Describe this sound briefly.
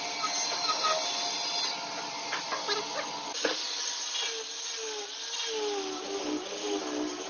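Bandsaw blade cutting through a thick pine board, a steady saw noise.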